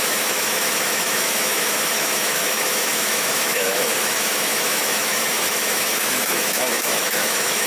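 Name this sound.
engine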